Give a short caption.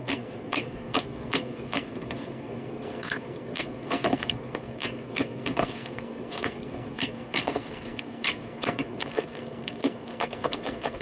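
Slime and a gel squeeze toy worked by hand, making sticky clicks and pops.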